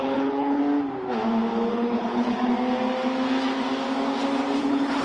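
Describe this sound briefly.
Honda J30A1 V6 engine in an off-road buggy, accelerating hard.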